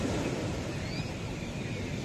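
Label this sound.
ocean waves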